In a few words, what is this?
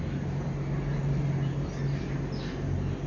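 birds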